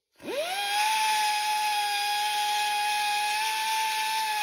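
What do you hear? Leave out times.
Pneumatic die grinder with a carbide burr grinding out a crack in a cast-iron 14-bolt axle housing, a high steady whine.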